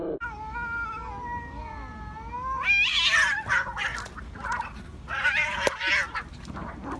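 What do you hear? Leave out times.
Two cats fighting, one black and one grey tabby: long wavering yowls.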